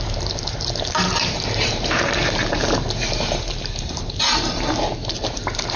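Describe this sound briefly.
Beef and potato curry frying in a large metal pot: a faint, steady sizzle. A metal ladle stirs it.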